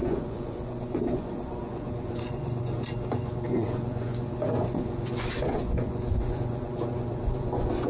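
Steady high-pitched insect chirring, with a few light clicks and taps from handling the multimeter lead being clipped to the TV chassis.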